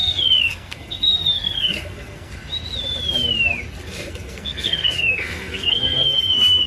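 Shrill human whistling: about six long, falling whistles in quick succession, a pigeon flyer whistling to keep his just-released flock of pigeons circling aloft.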